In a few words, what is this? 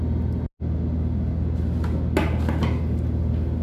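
hum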